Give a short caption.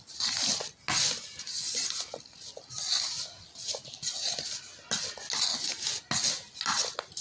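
Metal spoon scraping and clinking against a ceramic plate in quick repeated strokes, tossing candied tutti frutti pieces in flour to coat them.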